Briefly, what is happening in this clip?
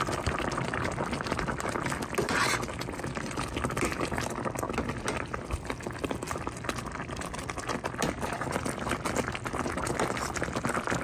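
Mushroom gravy boiling hard in a stainless steel frying pan, bubbling and popping steadily, with a few louder clicks along the way.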